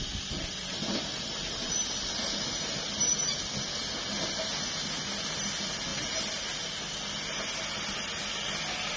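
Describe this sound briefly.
Diesel engine of a Caterpillar single-drum soil compactor roller running steadily as it drives over loose earth.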